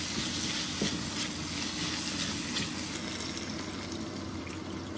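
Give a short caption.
Diced vegetables and Korean black bean paste sizzling in a wok as a spatula stirs them, with a few light clicks of the spatula against the pan. Later, water is poured in from a kettle and the sizzling eases off.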